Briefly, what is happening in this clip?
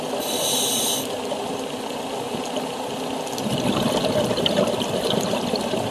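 Underwater sound around a scuba diver: a steady wash of water noise.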